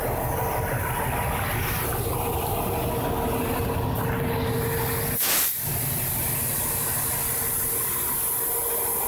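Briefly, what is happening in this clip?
Heavy truck engine running steadily, with a steady tone over the rumble.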